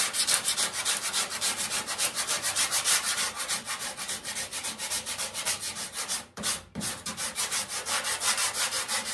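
Hand sanding block with sandpaper rubbed briskly back and forth over body filler on a 1968 Pontiac Firebird's front fender. The strokes come in a fast, even run, with a brief pause about two-thirds of the way through. This is block sanding of the filler to reshape the fender's body line.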